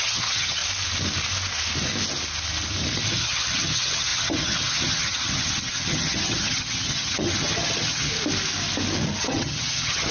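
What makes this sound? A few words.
stir-frying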